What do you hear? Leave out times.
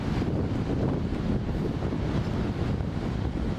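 Steady wind noise rumbling on a handheld camera's microphone, with street traffic noise underneath.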